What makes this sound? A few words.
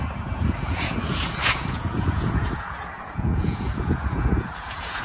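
footsteps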